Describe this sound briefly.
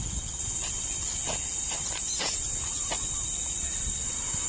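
A steady, high-pitched drone of forest insects, over a low rumble.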